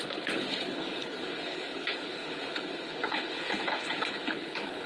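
Irregular light clicks and small knocks of metal parts being handled and adjusted on a lathe set-up, about eight in all, over a faint steady hiss. The sharpest comes about half a second in, and several more are clustered in the second half.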